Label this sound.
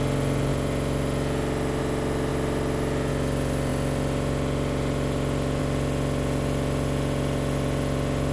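washing machine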